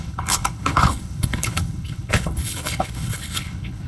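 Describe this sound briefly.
Photos and paper being handled and pressed down on a scrapbook page.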